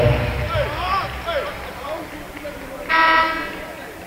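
Basketball arena horn sounding once, a short buzz of about half a second about three seconds in, over the murmur of the crowd. It is the horn that calls a substitution during the jump-ball stoppage.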